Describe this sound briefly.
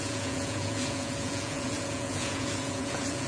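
Stir-frying in a wok: squid sizzling, with a few scrapes and taps of a wooden spatula, over a steady mechanical hum.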